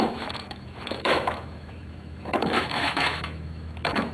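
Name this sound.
handling noise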